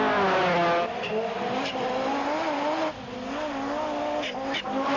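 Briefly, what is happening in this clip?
Group B rally cars' engines driven hard on gravel stages, the note repeatedly climbing and dropping with gear changes and lifts. Several short passes are cut one after another.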